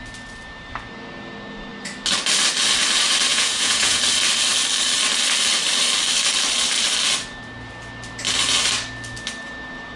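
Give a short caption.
Arc welding on a steel frame: the arc crackles and sizzles in short tacks and longer beads.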